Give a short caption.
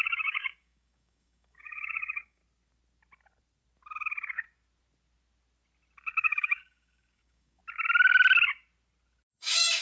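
Red squirrel calls.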